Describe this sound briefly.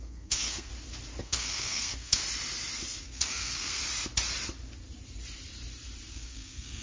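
Primer being sprayed onto car body panels: a hissing spray that starts and stops over and over, with longer passes mixed with runs of short bursts.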